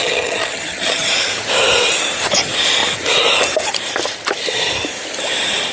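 Footsteps crunching over loose, flat creek-bed stones at a walking pace, with a few sharp clacks of rock on rock, the loudest a little after the middle.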